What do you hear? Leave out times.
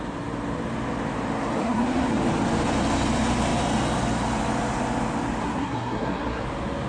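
Porsche sports cars driving past one after another at low speed, each engine's sound swelling as it approaches and fading away.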